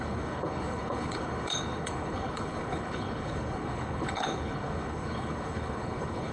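Small metal fastener hardware (washers on an all-thread rod) clinking and tapping as it is fitted to a valve flange: scattered light clicks, a couple with a short ringing tone, the loudest about four seconds in.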